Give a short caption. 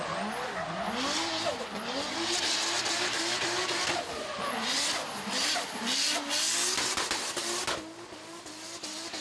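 Drift car engine revving hard, its pitch climbing and dropping again and again, with tyres squealing and skidding through a long smoky slide.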